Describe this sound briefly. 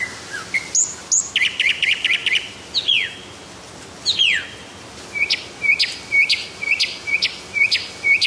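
Songs and calls of several different birds in turn: clear slurred whistles, fast trills and buzzy phrases, and runs of sharp falling notes, with short pauses between phrases.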